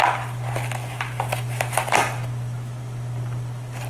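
White packing wrap being handled and pulled off a small glass piece by hand: scattered light crinkles and rustles, with a sharp click just after the start and a louder one about two seconds in. A steady low hum runs underneath.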